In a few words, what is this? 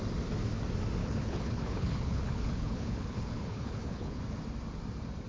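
stream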